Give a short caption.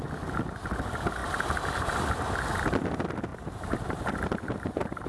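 Road and engine noise of a moving car, with wind gusting on the microphone.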